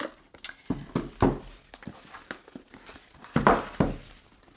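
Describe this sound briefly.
A cardboard product box being handled on a tabletop: the inner box sliding out of its sleeve with rustling and scraping, and scattered light knocks as it is turned and set down.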